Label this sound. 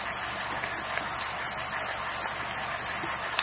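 insect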